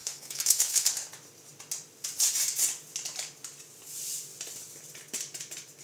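Small paper sachet of vanilla being torn open and shaken out over a mixing bowl: a dry crinkling rustle in a series of short bursts.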